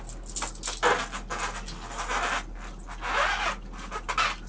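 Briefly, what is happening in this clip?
Cats at play chasing a wand toy: scattered taps and knocks of paws landing and the toy striking things, a few of them sharp, with brief soft rustling in between.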